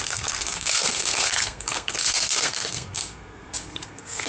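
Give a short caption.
Foil wrapper of a Pokémon Trading Card Game booster pack crinkling as it is opened and pulled apart by hand.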